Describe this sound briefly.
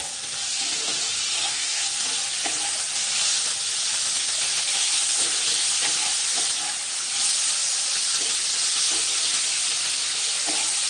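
Ridge gourd, potato and tomato sizzling in hot mustard oil in a non-stick kadai while a wooden spatula stirs and scrapes them, with frequent light knocks of the spatula against the pan.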